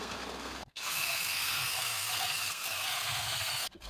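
A metal-cutting bandsaw running through a 6 mm steel plate. About a second in it gives way to a louder, steady hissing sound of a power tool grinding paint and zinc coating off steel, which stops just before the end.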